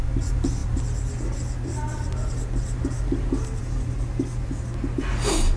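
Marker pen writing on a whiteboard: a string of short strokes over a low steady hum, with a louder rush of noise near the end.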